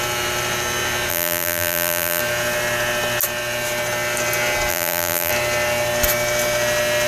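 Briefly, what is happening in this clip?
Steady electrical hum.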